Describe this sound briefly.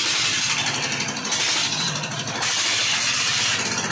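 Horizontal single-cylinder diesel engine, freshly serviced with some internal parts renewed, running with a rapid, even firing beat.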